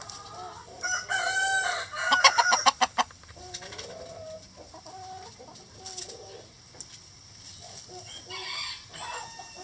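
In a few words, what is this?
chickens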